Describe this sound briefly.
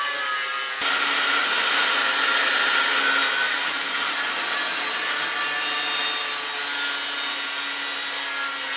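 DeWalt angle grinder with a thin cutoff wheel cutting through steel, a loud grinding hiss over a motor whine that wavers and dips in pitch as the wheel is pushed into the cut.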